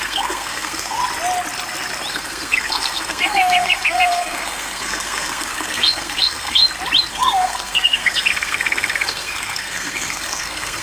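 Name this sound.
stream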